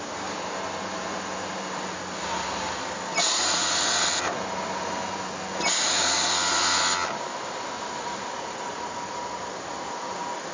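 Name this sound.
sewing machine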